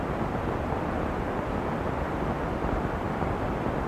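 Steady noise with no distinct events: the hiss and low rumble of an old film soundtrack.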